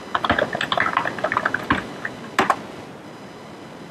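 Typing on a computer keyboard: a quick run of keystrokes for about two seconds, then one louder key press, after which the typing stops.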